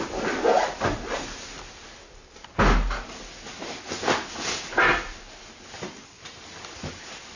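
Bags and belongings being handled, rustling and scraping, with one heavy thump about two and a half seconds in.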